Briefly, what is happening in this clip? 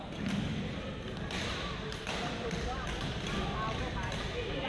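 Sharp, irregular hits of badminton rackets on shuttlecocks from several courts, echoing in a large gym, over the background chatter of players.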